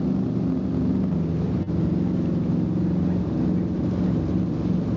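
Douglas DC-7B's four Wright R-3350 Turbo-Compound radial piston engines running, heard inside the cabin as a steady loud drone with a brief dip about one and a half seconds in.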